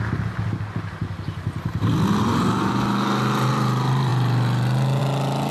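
A Mazda Miata's engine runs at low speed with a pulsing note. About two seconds in it gives way to a louder engine on a lifted pickup, which revs up briefly and then runs at a steady pitch.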